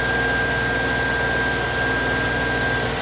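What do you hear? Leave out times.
Compact diesel tractor running steadily while its backhoe digs, engine and hydraulics making a constant hum with a steady high whine over it.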